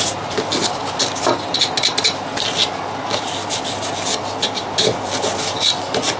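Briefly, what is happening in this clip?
Hand sanding a wooden board with a small folded piece of sandpaper.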